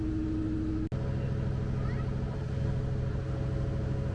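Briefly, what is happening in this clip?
Boat's engine running at a steady drone while under way, over the rushing noise of water and wind.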